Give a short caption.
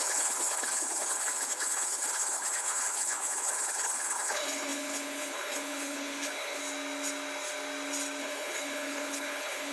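Sandblasting gun in a blast cabinet hissing steadily as the abrasive strips rust and old finish from wood and steel. The hiss changes abruptly a few times.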